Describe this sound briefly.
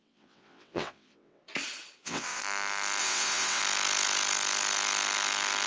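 YesWelder TIG-250P AC TIG arc buzzing steadily on aluminum, with no filler rod and up to 200 amps on the foot pedal.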